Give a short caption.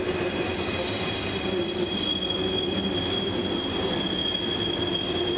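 Canadian Pacific freight cars rolling across a steel trestle bridge.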